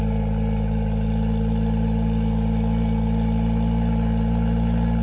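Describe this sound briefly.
BMW N55 turbocharged inline-six idling steadily at the twin tailpipes on a cold start, its exhaust flap valve open.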